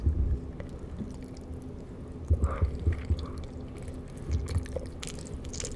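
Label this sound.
candy wrapper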